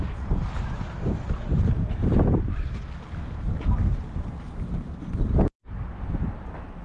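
Wind buffeting the microphone in uneven gusts: a deep, rumbling roar that swells and fades, with a sudden brief dropout to silence about five and a half seconds in.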